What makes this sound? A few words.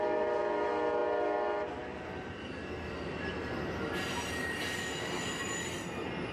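passenger train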